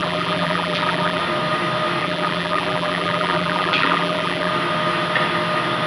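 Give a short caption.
Steady mechanical hum of commercial kitchen equipment, with a few fixed tones running through it. A few faint light clicks come as a knife spreads topping on bread.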